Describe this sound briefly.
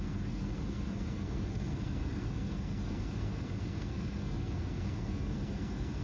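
Cabin noise of a Boeing 737-700 on final approach, heard from inside the cabin over the wing: its CFM56 turbofan runs steadily under a strong low rumble of engine and airflow, with a steady low hum.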